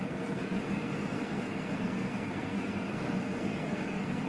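Steady hum and drone of a pipe-bending machine's motor running, holding an even, unchanging pitch.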